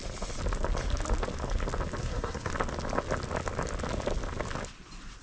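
Food cooking in a pot or pan over heat, a dense bubbling crackle of many small pops that cuts off abruptly about four and a half seconds in.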